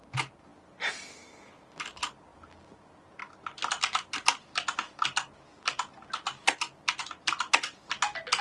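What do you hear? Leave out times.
Typing on a computer keyboard.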